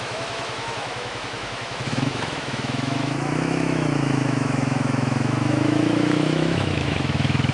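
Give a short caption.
A motor vehicle engine, first a low steady throb.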